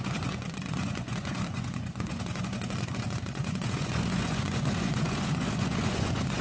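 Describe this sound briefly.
The twin-engine dragster's engines running at a steady idle, with no revving.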